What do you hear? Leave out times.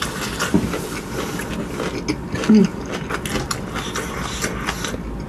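Close-miked chewing of a mouthful of a leaf wrap filled with spicy stir-fry, with many small wet mouth clicks and crunches.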